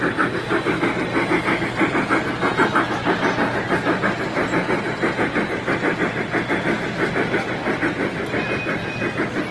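Large-scale model steam locomotive running past, chuffing in a steady, rapid rhythm of several beats a second.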